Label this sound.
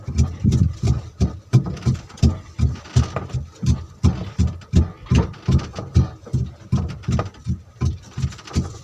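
boat engine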